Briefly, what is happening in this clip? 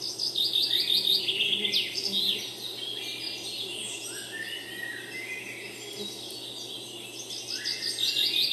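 Woodland songbird singing.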